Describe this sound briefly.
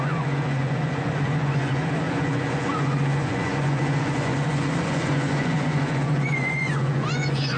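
Class 55 Deltic diesel locomotive, its Napier Deltic opposed-piston two-stroke engines running with a steady deep hum.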